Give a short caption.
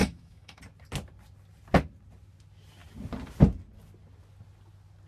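Pull-out couch bed being pushed back closed.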